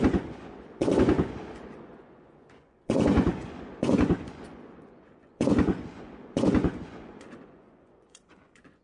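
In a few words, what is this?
machine gun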